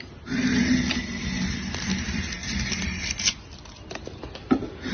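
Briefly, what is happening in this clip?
Curved drawknife shaving long curls off a wooden board.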